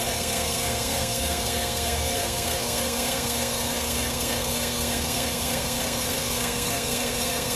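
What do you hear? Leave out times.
Raptor 150 GPH electric fuel lift pump on an LBZ Duramax diesel running with a steady, unchanging mechanical noise carrying a few held tones. This is the weird noise it made about an hour before it failed, the sign of a lift pump on its way out.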